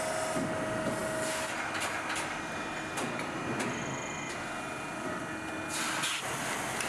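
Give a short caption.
Factory-floor noise from an electric-motor production line: machinery running under a dense clatter of clicks and knocks.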